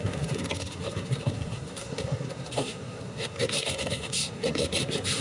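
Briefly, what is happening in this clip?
Derwent Inktense pencil hatching on paper in fast back-and-forth strokes: a dry, rapid scratching.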